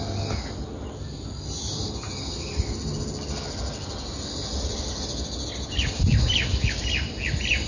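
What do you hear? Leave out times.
Oriental magpie-robin calling in quick runs of short, falling whistled notes.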